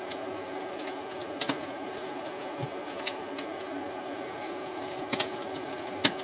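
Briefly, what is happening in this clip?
Plastic LEGO Technic pieces clicking irregularly as they are picked from a loose pile and pressed together, over a faint steady hum.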